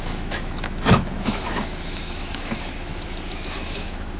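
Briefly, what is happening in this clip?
Audi A3 2.0 FSI inline-four petrol engine idling steadily, heard from the rear of the car.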